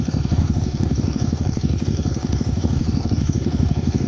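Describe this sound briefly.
Honda CRF 250 Rally's single-cylinder engine idling steadily, picked up close from a phone mounted on its handlebars.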